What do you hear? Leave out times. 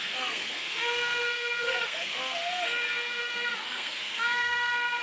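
Steady rushing of a waterfall and its blowing spray.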